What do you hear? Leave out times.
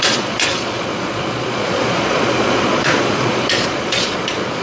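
A metal spoon clinking against a steel plate and a glass bowl while chopped banana is scooped across, in about seven sharp clinks.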